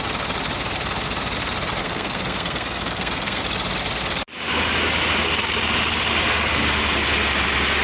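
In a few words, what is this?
diesel engine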